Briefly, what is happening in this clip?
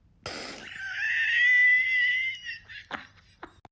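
A man's laughter.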